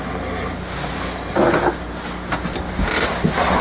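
Small plastic handling sounds, probably a fabric-softener cap and bottles moved on a work table: a short squeak about one and a half seconds in, then a quick run of clicks and knocks near the end, over a faint steady hum.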